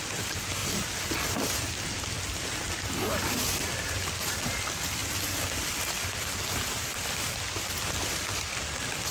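Dry leaf litter crackling and rustling as a Komodo dragon tugs at and feeds on a carcass. There are two louder sudden sounds, one about one and a half seconds in and one near the end.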